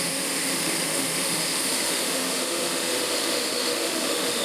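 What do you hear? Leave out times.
BAC Strikemaster's single Rolls-Royce Viper turbojet running at taxi power, heard from inside the cockpit.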